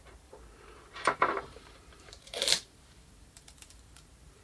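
Small parts being handled on a workbench: a few short clicks and rustles, about a second in and again near the middle, then a run of faint light ticks.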